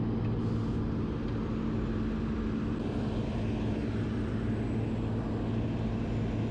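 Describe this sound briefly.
Farm machinery running steadily at working speed: a truck-mounted hay chopper grinding big square hay bales.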